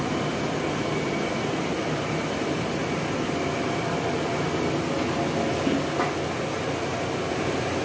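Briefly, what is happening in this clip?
Corn mill running: a loud, steady mechanical drone from the milling and sifting machinery as ground corn grits pour down its chutes.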